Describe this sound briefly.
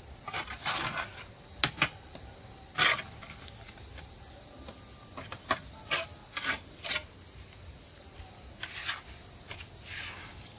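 Steady, high-pitched insect drone, with scattered sharp knocks and taps from construction work on top of it.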